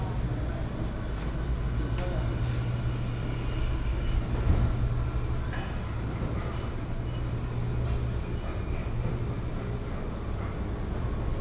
埔心新興街, Yangmei Dist. - walking in the traditional market area
walking in the traditional market area, Ready to operate in the market
Taoyuan City, Taiwan, 26 August 2017, 06:31